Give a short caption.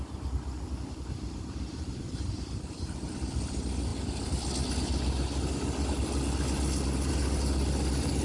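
Alstom diesel-electric locomotive hauling a container freight train comes toward the listener.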